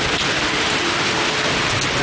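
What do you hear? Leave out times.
Thunderstorm: steady heavy rain.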